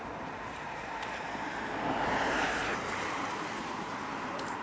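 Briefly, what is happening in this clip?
A car passing on the road.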